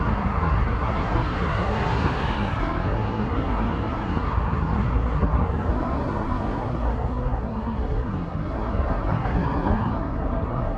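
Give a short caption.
Steady city road traffic: cars and other motor vehicles passing on a busy street, an even wash of tyre noise with a low engine hum.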